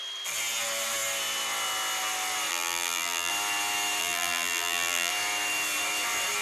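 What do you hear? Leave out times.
Milwaukee Fuel cordless angle grinder with a thin cut-off disc, cutting through half-inch steel round bar. The motor whines freely.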